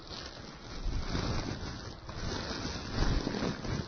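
Clear plastic bag crinkling and rustling as bundled modular power-supply cables are handled inside it, in uneven swells.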